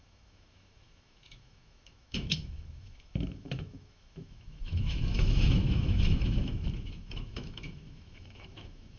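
Overhead garage door being opened: a few sharp clacks, then a loud rolling rumble of the door running up its tracks about halfway through, fading as it comes fully open.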